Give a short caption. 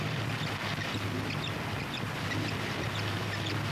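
Experimental noise recording: a steady low hum under dense, irregular crackling and clicking.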